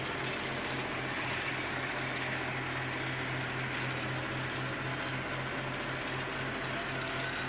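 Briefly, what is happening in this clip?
Tractor engine running steadily under load, driving a Maschio BC 160 flail mulcher, with a regular low throb.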